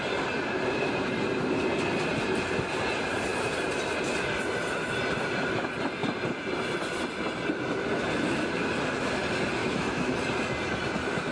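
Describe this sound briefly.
A freight train hauled by a 2ES4K electric locomotive passing close by.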